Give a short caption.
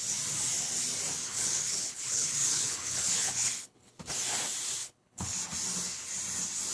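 Several felt-tip markers held between the fingers scratching and scribbling across a large sheet of paper: a continuous dry, hissy scratching, broken by a few brief pauses where the tips lift off the paper.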